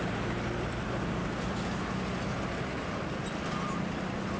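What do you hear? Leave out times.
Heavy truck's diesel engine running as it pulls an LPG tanker semi-trailer slowly past.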